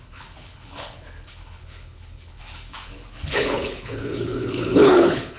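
American bulldog barking at animals on a television, one loud drawn-out bark about three seconds in that swells to its loudest a second and a half later before dying away.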